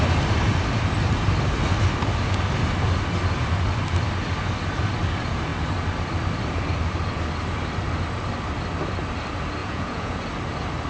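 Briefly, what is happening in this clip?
Loaded CSX rapid discharge coal hopper cars rolling away down the track after the last car has passed.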